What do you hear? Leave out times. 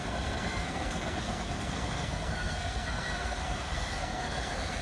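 A fast freight train of empty covered grain hopper cars rushing past.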